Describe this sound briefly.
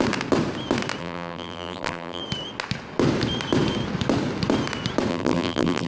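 Fireworks display.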